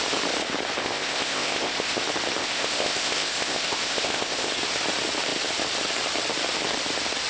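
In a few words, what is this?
rain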